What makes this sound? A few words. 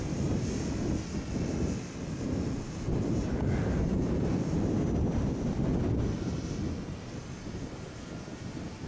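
RC airplane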